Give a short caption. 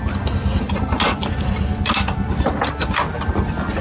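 Handling noise as a soldering job ends and the TV's mains plug is picked up: a few sharp clicks and knocks.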